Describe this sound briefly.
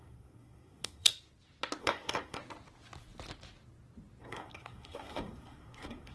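Objects being handled and set into a metal wire desk rack.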